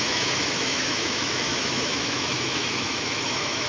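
Steady rushing noise of vehicles driving through a flooded street, their wheels churning up the water.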